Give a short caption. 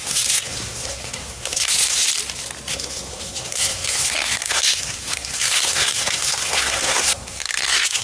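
Irregular rustling and sloshing: corn leaves and husks being handled, and feet wading through shallow muddy flood water, over a steady low hum.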